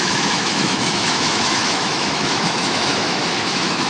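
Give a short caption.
Freight train of ethanol tank cars rolling past: a steady rumble and rattle of steel wheels on rail with a faint wheel squeal.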